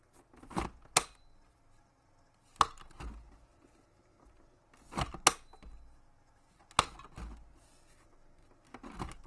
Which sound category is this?
Sound effects > Objects / House appliances